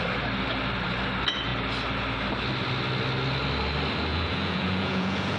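Borewell drilling rig running steadily under load while it drills, a constant loud mechanical din whose low hum changes pitch about three and a half seconds in. A single sharp metallic clink comes about a second in.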